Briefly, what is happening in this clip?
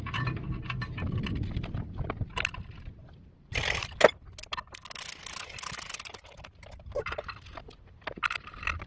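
Quick runs of small metal clicks and rattles from a hand wrench running in the clutch pressure plate bolts on a 2006 Subaru Impreza, snugging each one down in turn before torquing.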